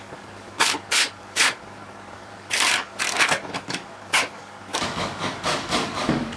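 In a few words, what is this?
cordless drill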